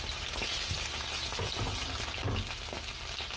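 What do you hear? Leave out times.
Potato wedges frying in hot oil in a stainless steel pan, giving a steady sizzle, with an occasional light knock.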